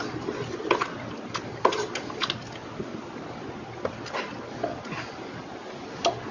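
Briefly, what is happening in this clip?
A measuring cup scoops wet, syrupy cooked fruit slices from a pot and tips them into a metal baking pan: soft squelching and dripping, with scattered light clicks and knocks of utensils against the cookware.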